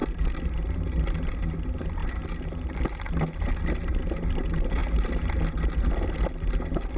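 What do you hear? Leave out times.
Steady, loud rumble of a dryland mushing rig rolling fast over a dirt forest trail behind a pulling dog, with wind buffeting the mounted microphone.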